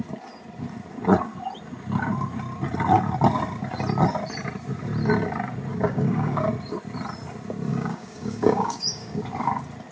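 A pride of lions feeding together on a kill, growling and snarling at one another over the carcass: a continuous uneven low rumble, with sharper snarls about one and a half seconds in and again near the end.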